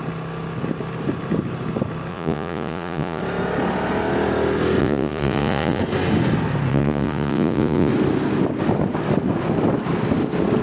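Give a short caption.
Motorcycle engine running steadily at low speed, with scattered knocks and jolts from a rough dirt road.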